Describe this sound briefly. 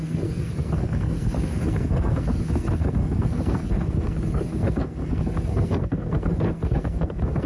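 A boat's motor running with a steady low hum, under heavy wind buffeting on the microphone and rushing water.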